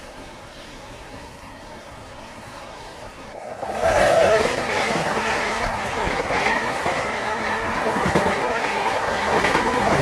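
Passenger train running, heard from its open doorway; about three and a half seconds in, a passenger train on the adjacent track passes close by, with a sudden loud rush and rapid wheel clatter over the rails that carries on to the end.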